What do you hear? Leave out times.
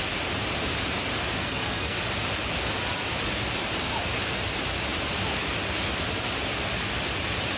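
Steady, even rush of water from a waterfall's cascades.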